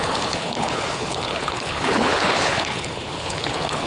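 Small sea waves lapping at the shore: a steady fizzing hiss with scattered faint clicks, one wash swelling up about two seconds in.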